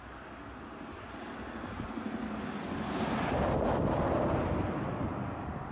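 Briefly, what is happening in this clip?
A vehicle passing by.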